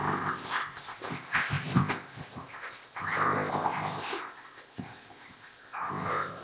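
Two dogs play-growling at each other while wrestling, the growls coming in three main bouts of about a second each.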